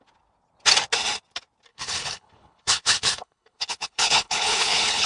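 Hand chain hoist being worked to move a rear axle: the chain rattles through the block in several short pulls, then in one longer steady run of about a second and a half near the end.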